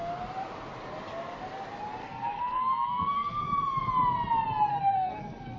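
An emergency vehicle's siren wailing: one slow rise in pitch over about three and a half seconds, then a fall. It is joined by the vehicle's road noise, which grows loudest near the top of the wail and then fades as it passes.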